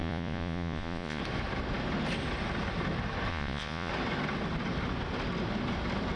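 Wind buffeting the action camera's microphone: a loud, steady, rough rumble and hiss, with a few faint ticks.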